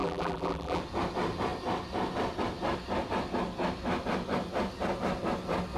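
Six-coupled Manning Wardle steam tank locomotive working a train, its exhaust beating evenly at about four chuffs a second with a steamy hiss between beats.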